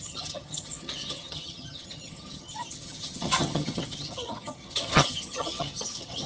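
Chickens flapping and clucking: a short burst of wing flapping a little past halfway as a young chicken flutters up, then a sharp knock about four and a half seconds in, with soft clucks and chirps scattered throughout.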